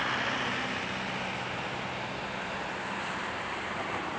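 Boeing 767-300's twin Rolls-Royce RB211 turbofans at taxi power: a steady jet rush with a faint low hum underneath as the airliner rolls along the taxiway.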